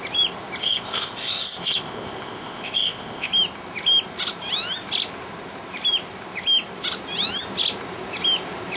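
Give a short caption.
Icterine warbler singing.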